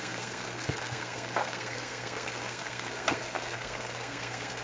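Sauce simmering faintly in a pan around a fried fish, with a few light clicks of a metal spoon against the pan as sauce is spooned over, over a low steady hum.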